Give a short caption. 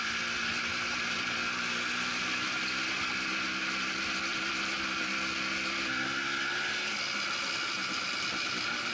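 Quad bike engine running steadily under way, heard from on board, its note rising and falling a little with the throttle, over a continuous rush of wind and tyres on gravel.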